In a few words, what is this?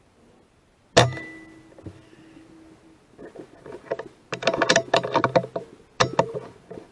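air rifle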